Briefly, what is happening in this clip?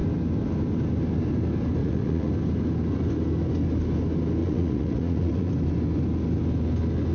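Boeing 737-700's CFM56-7B turbofan engines at takeoff thrust, heard from inside the cabin: a steady, loud low drone with a few steady humming tones, running unchanged through liftoff and the initial climb.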